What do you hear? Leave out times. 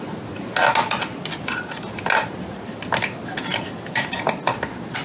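Irregular light metallic clicks, taps and scrapes of a steel circlip and a hand tool against a gear shaft in a lathe apron, as the circlip is worked along the shaft into position.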